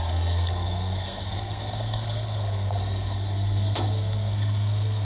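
Low, steady engine hum of a pickup truck running at low speed, rising slightly in pitch about a second in. A single sharp click about three and a half seconds in.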